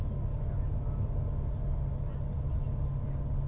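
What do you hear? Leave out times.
Steady low drone of a Brødrene Aa 40 m high-speed ferry's engines under way at about 30 knots, heard inside the passenger cabin, with a few faint steady tones above the drone.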